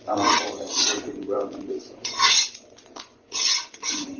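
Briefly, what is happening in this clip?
Metal spoon scraping and stirring dry-toasted crumbs in a dry aluminium wok.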